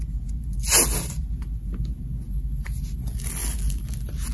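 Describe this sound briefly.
White athletic tape being pulled off the roll and torn by hand, in several short rasping bursts as strips are laid over a taped ankle.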